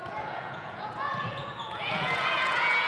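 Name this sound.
volleyball game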